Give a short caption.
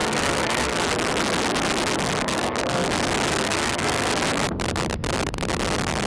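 Freefall wind rushing over the camera's microphone during a tandem skydive: loud, steady buffeting with no let-up.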